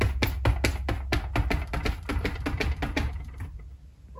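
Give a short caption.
Four-week-old kittens.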